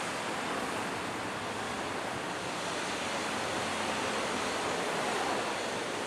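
Steady, even rushing noise of background traffic and wind, with no distinct clanks, horn or voices.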